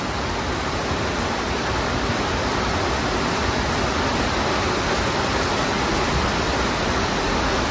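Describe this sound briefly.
Amtrak train of stainless-steel coaches passing at speed through heavy rain: a steady rushing noise of wheels, air and spray.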